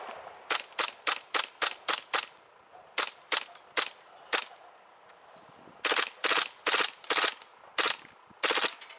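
Airsoft H&K MP7 A1 gas blowback gun firing on single shot, sharp cracks each with the clack of the blowback bolt. About twenty shots come in three quick strings of roughly three to four a second, with short pauses between.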